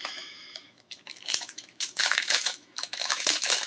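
A short sniff at a protein bar, then its plastic wrapper crinkling and crackling irregularly as it is handled.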